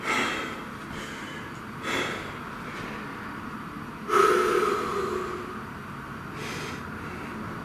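A man breathing hard as he recovers between sets of dumbbell curls: four heavy exhales about two seconds apart, the loudest about halfway through, with a short sigh in it.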